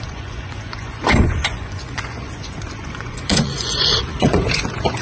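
A two-door Lincoln's door shut with a loud thump about a second in, followed by a brief whirr and a few more knocks and clicks of the door.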